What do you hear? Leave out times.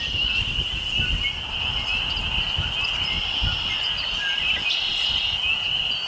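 Chorus of spring peepers: many high, short peeps overlapping into a continuous shrill wall of sound.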